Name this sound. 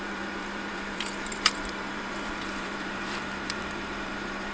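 hum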